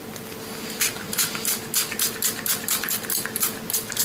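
Small pump spray bottle of screen-protector installation solution squirted in a quick run of short hissing puffs, about four a second, starting about a second in.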